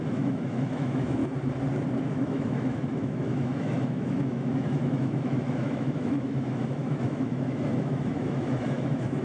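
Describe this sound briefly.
Empty double-deck car-transporter freight wagons rolling past on the rails: a steady rumble of wheels on track with a few light clicks.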